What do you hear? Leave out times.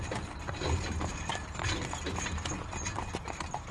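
Horse-drawn carriage on the move: the horse's hooves clip-clopping in a steady, continuous stream of hoof strikes.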